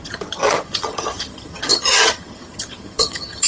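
Chopsticks clinking lightly against a ceramic bowl and a steel pot during a meal of noodles, with a few sharp clinks that ring briefly about three seconds in.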